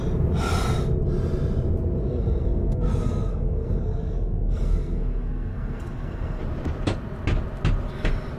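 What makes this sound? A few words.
breathing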